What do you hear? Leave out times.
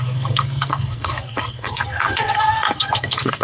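A puppy eating wet rice mixed with fish from a plastic bowl: irregular wet chewing and lapping clicks from its mouth and teeth.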